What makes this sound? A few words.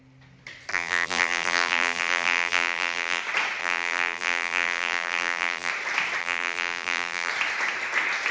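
applause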